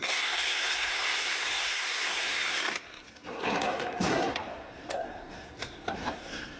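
Ratchet on a long socket extension running down the mounting nuts of a replacement power steering pump. It starts with a loud even hiss lasting almost three seconds, followed by scattered ratchet clicks and light metal knocks.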